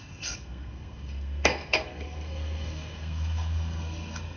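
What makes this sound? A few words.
aerosol spray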